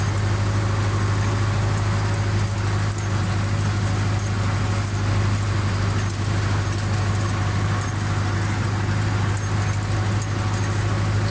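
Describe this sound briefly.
Russian-built tractor's diesel engine running at a steady speed, heard from inside the cab, with faint regular ticking and rattling from the Krone KS twin-rotor rake working behind it.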